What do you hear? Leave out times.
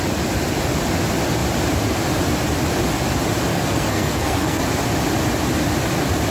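Rapids and a waterfall rushing.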